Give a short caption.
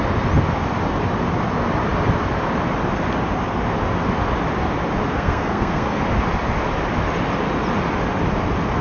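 Steady, even jet roar of an Emirates Airbus A380's four engines on approach to land, heard at a distance outdoors and blended with a hum of road traffic.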